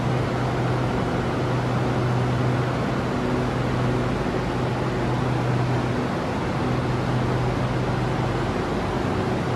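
Steady rush of air and a low electrical hum from a standing SRT Red Line electric train, its air-conditioning and auxiliary equipment running with the doors open. The hum dips briefly now and then.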